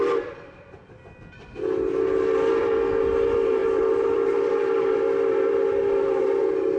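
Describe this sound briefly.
Steam locomotive's whistle blowing the grade-crossing signal, long, long, short, long, with several tones sounding together.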